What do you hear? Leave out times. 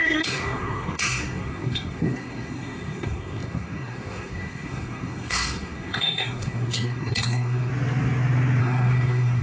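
Metalwork clanks: a hammer striking a small steel bracket on a steel block, and steel parts clinking as they are handled.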